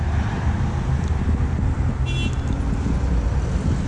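Steady low rumble of road traffic, with a brief high-pitched chirp a little after two seconds in.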